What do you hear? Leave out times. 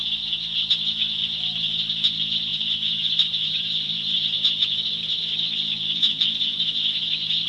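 Evening swamp chorus: a steady, dense high-pitched buzzing drone of insects.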